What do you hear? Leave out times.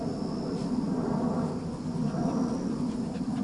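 A puppy panting in uneven swells.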